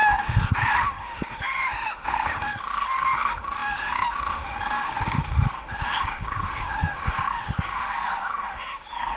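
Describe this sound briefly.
A large flock of geese honking, many short overlapping calls forming a continuous chorus, with low gusty rumbles of wind underneath.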